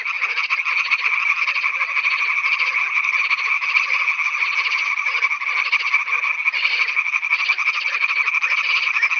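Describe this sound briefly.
A dense chorus of many frogs croaking at once, calls overlapping into a steady, unbroken wall of sound.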